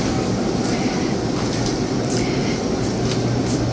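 Steady low hum and even background noise of a shop interior, from refrigerated display cases running.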